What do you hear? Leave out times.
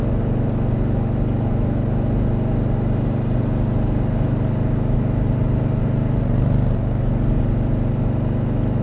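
Stock exhaust of a 2020 Harley-Davidson Low Rider S with its Milwaukee-Eight 114 V-twin, running steadily while riding.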